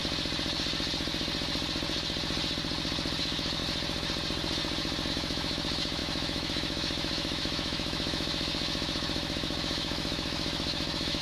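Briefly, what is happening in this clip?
Engine-driven table circular saw ripping coconut wood.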